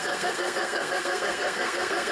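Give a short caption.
N gauge model train running on the track, pulling a rake of Graham Farish Stanier corridor coaches: the small locomotive motor's steady whine with a rapid, even pulsing as the train goes round.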